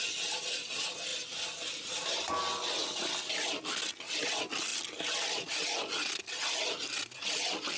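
Flat metal spatula scraping and stirring gram flour batter in hot ghee inside a large iron kadai. Steady scraping at first, then repeated strokes about twice a second from about three seconds in, stopping near the end.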